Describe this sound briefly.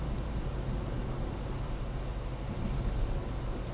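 Car driving along a road: a steady low rumble of engine and tyre noise that holds even throughout.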